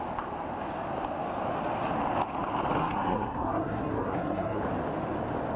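Steady street traffic noise with a low rumble, swelling slightly about two seconds in, and one sharp click about two and a half seconds in.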